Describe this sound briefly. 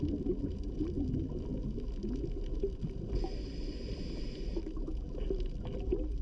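Muffled underwater sound as heard through a dive camera: a steady low rumble.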